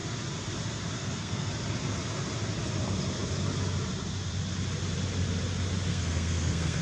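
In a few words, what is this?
background noise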